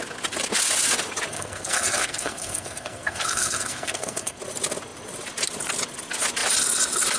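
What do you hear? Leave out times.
Rags scrubbing and wiping a greasy steel hydraulic cylinder on a workbench: irregular rubbing and scuffing with scattered light metallic clinks and rattles.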